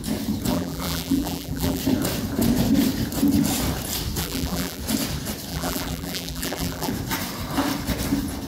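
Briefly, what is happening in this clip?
Horse walking on the sand footing of an indoor arena, with a run of soft, irregular hoofbeats. A plastic container is dragged behind on a rope and scrapes over the sand.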